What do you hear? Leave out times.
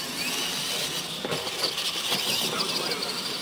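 Electric RC monster trucks racing on dirt, their motors and gearboxes whining, the pitch rising and falling as the drivers work the throttle.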